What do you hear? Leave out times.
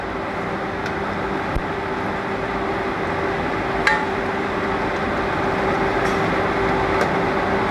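Steady rushing noise with a low hum from a commercial kitchen's exhaust hood fan and gas burner.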